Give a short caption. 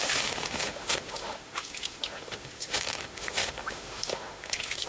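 Water splashing and trickling in irregular bursts.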